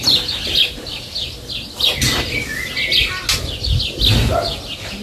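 Small birds chirping in a quick, steady series of short high notes, with a single sharp click a little past halfway and a few dull knocks soon after.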